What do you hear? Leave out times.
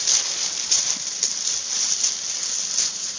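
Loose shingle crunching and rattling as pebbles shift under feet and wheels, a dense hiss of tiny clicks.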